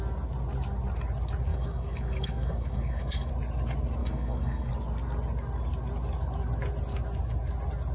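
A cat eating from a saucer: soft, irregular wet chewing and licking clicks, with one sharper click about three seconds in, over a low steady hum.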